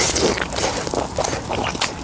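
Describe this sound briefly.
Close-up chewing of a mouthful of grilled Jeju black pork (뒷고기, pork cheek and neck trimmings), with irregular sharp clicks and crunches as it is chewed.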